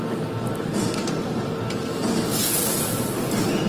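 Steady hockey-arena crowd noise from the broadcast. About two and a half seconds in, a hissing whoosh swells and fades with the broadcast's graphic wipe transition.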